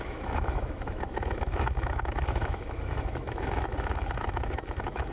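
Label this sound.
motorcycle engine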